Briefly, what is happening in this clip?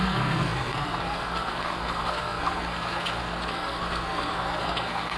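Aquarium air pumps humming steadily, with the hiss and bubbling of air diffusers and filters in a large fish tank.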